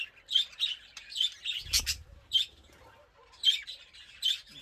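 Budgerigars chirping and squawking in short, repeated calls, with a dull bump about one and a half seconds in.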